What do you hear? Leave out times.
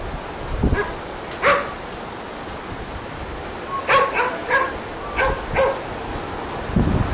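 A tan short-haired dog barking at a cat: about nine short, sharp barks in scattered groups of two or three, over a steady background hiss.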